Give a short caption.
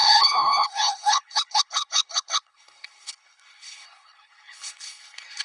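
Goose honking.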